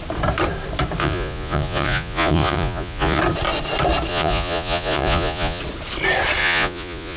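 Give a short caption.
Copper water pipe being cut by hand under a boiler.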